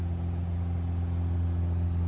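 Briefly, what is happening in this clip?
Piston engine and propeller of a single-engine light aircraft droning steadily, heard from inside the cabin in flight.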